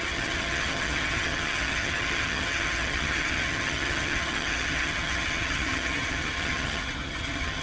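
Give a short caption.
Snowmobile engine running at a steady trail speed over a constant rushing noise.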